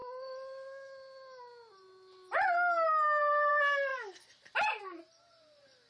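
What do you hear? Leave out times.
Alaskan Malamute puppy howling.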